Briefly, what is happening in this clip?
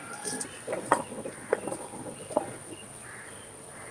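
Hand-turned stone wet grinder (aattukallu).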